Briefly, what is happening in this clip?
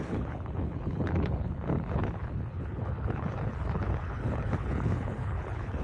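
Wind buffeting the phone's microphone: a low, rumbling rush that swells and eases in gusts.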